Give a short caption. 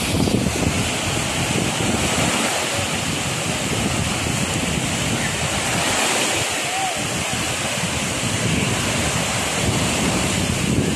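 Small waves breaking and washing in the shallows, with wind gusting over the microphone.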